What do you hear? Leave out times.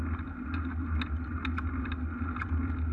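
Steady low rumble and hum picked up by a camera mounted on a moving bicycle, with many short sharp clicks and knocks scattered through it as the bike rolls over the path.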